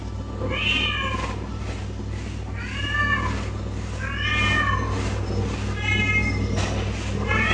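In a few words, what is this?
cat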